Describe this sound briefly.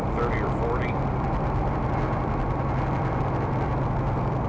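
Steady low drone of a semi truck's diesel engine and road noise heard inside the cab while driving.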